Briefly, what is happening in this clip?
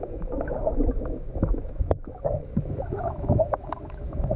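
Muffled underwater sound picked up by a GoPro in its waterproof housing: dull rumbling and gurgling water movement with scattered small clicks and knocks against the housing.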